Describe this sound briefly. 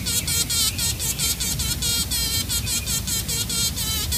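Honey bee buzzing faintly and continuously, its pitch wavering up and down as it struggles while caught in a spider's web.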